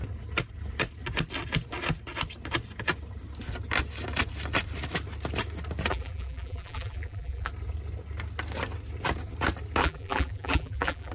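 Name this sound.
bamboo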